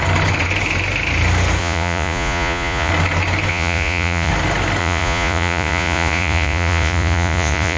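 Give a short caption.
A Fordson Dexta tractor engine being cranked by its new solenoid-mounted starter motor.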